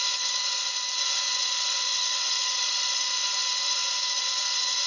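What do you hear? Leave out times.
A metal lathe spins a wooden handle blank while a hand-held turning chisel cuts it, giving a steady hiss of wood shavings over the lathe's constant whine.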